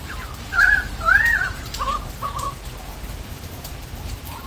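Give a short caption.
Australian magpies carolling: bursts of quick, warbling, fluting notes that rise and fall, with short pauses between phrases and now and then a single higher slurred whistle.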